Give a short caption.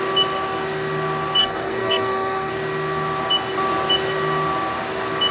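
Haas CNC mill boring grade 5 titanium under flood coolant: a steady hiss of coolant spray over the hum of the spindle and cut.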